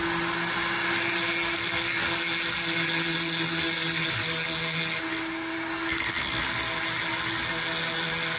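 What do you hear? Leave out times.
Handheld rotary grinder spinning at high speed, its bit grinding metal inside a Homelite Super XL-130 chainsaw cylinder's port during porting.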